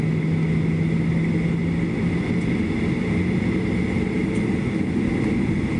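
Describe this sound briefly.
Jet airliner's engines and cabin noise heard from inside the cabin: a steady rumble with a thin high whine and a low hum that fades in and out.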